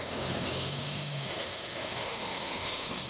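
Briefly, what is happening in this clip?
Honda four-stroke petrol brushcutter running with a nylon line head cutting grass: the engine note rises and dips repeatedly as it cuts, over a constant high hiss of the line whipping through the grass.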